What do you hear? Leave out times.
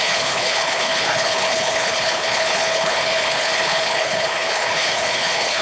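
Steady turbine rush with a constant high whine from the parked Boeing 777's auxiliary power unit, with no change in pitch or loudness.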